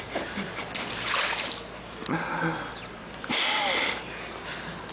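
Swimming-pool water splashing in a few short, irregular bursts, the loudest about three and a half seconds in.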